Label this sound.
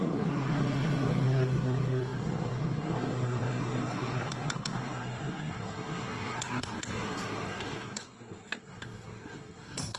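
metal parts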